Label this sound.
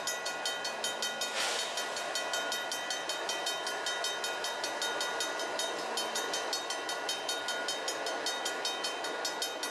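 crossing bell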